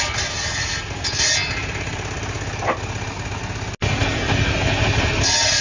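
Table saw with a circular blade ripping rough timber: the saw runs with a steady low hum, with short bursts of cutting early on and the blade biting back into the wood with a loud hiss about five and a half seconds in.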